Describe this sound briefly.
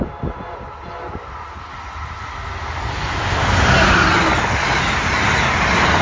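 Amtrak passenger train led by an ACS-64 electric locomotive passing at speed.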